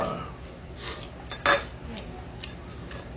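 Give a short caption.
A metal spoon clinking and scraping against a stainless steel bowl as barley bibimbap is stirred and scooped, in scattered sharp clinks, a few of them much louder than the rest. A steady low hum runs underneath.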